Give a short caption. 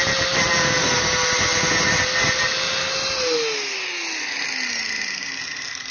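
Angle grinder running steadily as its disc grinds down the mushroomed steel end of a seized lawn tractor transaxle axle.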